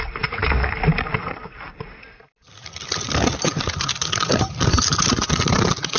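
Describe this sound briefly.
Close rustling and crackling handling noise with many small clicks and scrapes.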